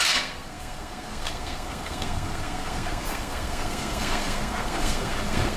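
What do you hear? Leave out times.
Metal clatter of a large stainless steel bowl and metal kennel fencing.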